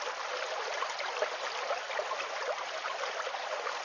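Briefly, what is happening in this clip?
Steady sound of running water from a stream, an even rushing and trickling that does not change.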